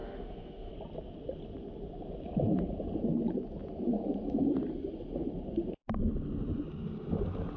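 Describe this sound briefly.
Muffled underwater water noise, sloshing and gurgling, picked up by a camera in a waterproof housing, with abrupt breaks where the shots are cut.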